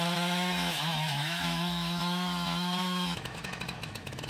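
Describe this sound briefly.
Chainsaw engine running at high speed under load, cutting through a large log.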